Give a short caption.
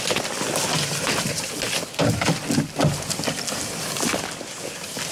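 Crackling and rustling of dry leaves, twigs and ferns under footsteps as people push through forest undergrowth, with a plastic game sled scraping over the forest floor as it is hauled along. Many sharp snaps ride over a steady rustle.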